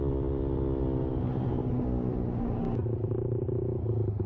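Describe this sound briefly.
Motorcycle engine heard from the rider's seat, most likely the Suzuki Satria FU's single-cylinder four-stroke, its note falling slowly as the bike decelerates.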